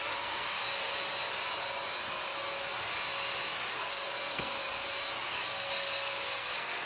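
BISSELL CrossWave Pet Pro wet-dry vacuum running in its area-rug mode as it is pushed over a doormat: a steady motor whine over rushing suction noise.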